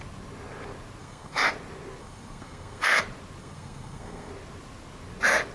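A person's short, sharp breaths, three of them, the first about a second in and the last near the end, over a quiet background.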